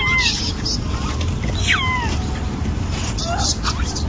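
Rhesus macaques giving two shrill squeals that fall in pitch, one at the start and one about two seconds in, while crowding for food.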